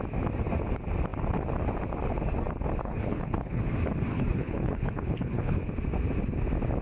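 Wind buffeting the microphone over the steady running of a small boat's engine under way at sea.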